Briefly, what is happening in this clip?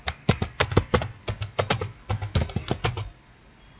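Typing on a computer keyboard: quick runs of key clicks.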